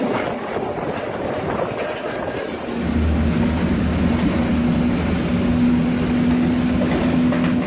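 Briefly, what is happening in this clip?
Supervia Série 500 electric multiple-unit train running, its wheels clicking over rail joints.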